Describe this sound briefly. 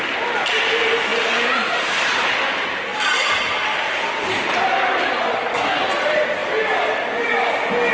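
Ice hockey game in a reverberant indoor rink: indistinct voices calling out over the play, with sharp puck, stick and board impacts.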